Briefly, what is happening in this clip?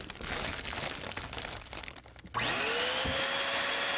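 Foil balloon crinkling as it is handled.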